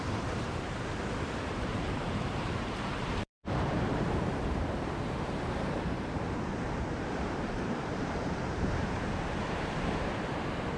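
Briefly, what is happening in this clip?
Ocean surf breaking and washing over rocks.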